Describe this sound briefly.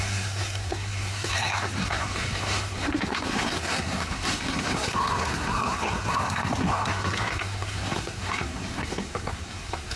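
Pork sizzling on a charcoal shichirin grill.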